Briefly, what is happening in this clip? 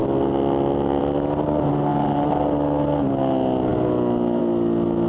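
Ducati sportbike's V-twin engine heard from on board under hard riding, its revs repeatedly climbing and dropping with throttle and gear changes.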